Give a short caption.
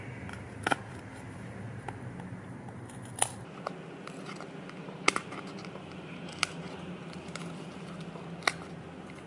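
Thin die-cut cardstock clicking and snapping as small tabs and slots are pressed and poked out with fingers and a metal needle.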